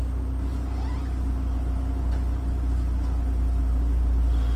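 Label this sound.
machine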